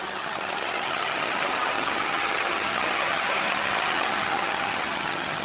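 Diesel truck passing close by on a wet road: engine running under a hiss of tyres on the wet surface, swelling as it comes past and easing off near the end.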